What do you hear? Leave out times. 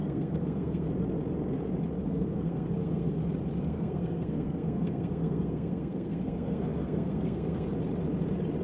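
Steady, low-pitched cabin noise of an airliner in flight: engine and airflow noise heard from inside the cabin at a window seat over the wing.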